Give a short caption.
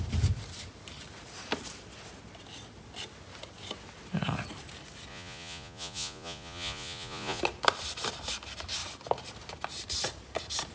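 Paper being folded and creased by hand into a paper airplane: irregular rustling and crinkling, with sharp scraping strokes as the folds are pressed flat.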